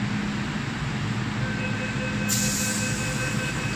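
MTR M-Train standing at the platform with a steady low hum. About two seconds in, a rapid beeping door-closing warning starts, and a hiss joins it shortly after as the train doors and platform screen doors begin to close.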